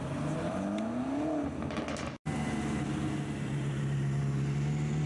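A BMW saloon's engine revs up as it pulls away, its pitch rising for about a second and a half and then dropping. After an abrupt cut about two and a half seconds in, the Mercedes-AMG GT Black Series' twin-turbo V8 runs steadily at low revs.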